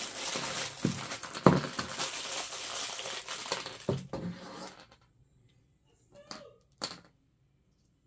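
Thin clear plastic packaging crinkling as it is unwrapped from small plastic toy accessories for about five seconds, with a few sharper clicks. It then stops, and two small taps follow near the end.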